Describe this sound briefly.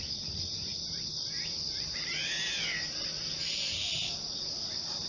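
Outdoor ambience of insects shrilling in a steady, high, unbroken tone.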